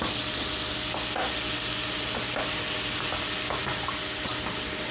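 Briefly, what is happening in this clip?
Shrimp frying in a stainless skillet with a steady sizzle and scattered pops and crackles as bottled hot sauce is squeezed over them.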